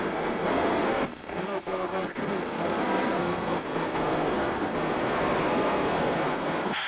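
FM radio receiving the ISS crossband repeater downlink: loud static hiss with faint, garbled voices in it, which cuts off abruptly about six and a half seconds in.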